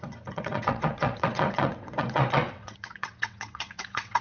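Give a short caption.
Raw eggs being beaten in a bowl.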